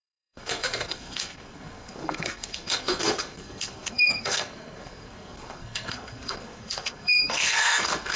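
MUNBYN ITPP080 80mm thermal receipt printer being loaded and run: clicks and knocks as the paper roll goes in and the lid is snapped shut, two short high beeps, then about a second of the printer's fast whirring as it feeds out a printed receipt, followed by a few clicks.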